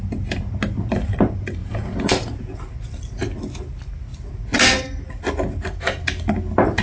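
Scattered clicks and taps of hard 3D-printed plastic parts being handled and fitted together as a feed wheel is seated in the sorter housing, with one sharper clack a little before five seconds in.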